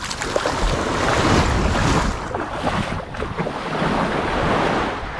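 Shore surf washing in over the sand in the shallows, with wind buffeting the microphone.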